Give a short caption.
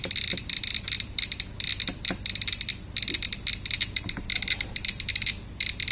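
Homemade Geiger counter with an SBT-10 tube clicking rapidly and irregularly, one sharp high click per detected particle, packed into a dense crackle with short thinner stretches. The rate is about 1100 counts per minute (around 6 µSv), high enough to set off the counter's alarm.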